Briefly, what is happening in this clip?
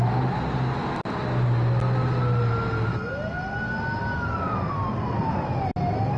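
Sirens of airport crash fire rescue trucks sounding together over diesel engine rumble as the trucks turn out.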